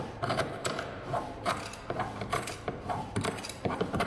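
Scissors cutting through 450 gsm biaxial fibreglass cloth, snip after snip about two to three times a second, with the stiff cloth crackling between cuts.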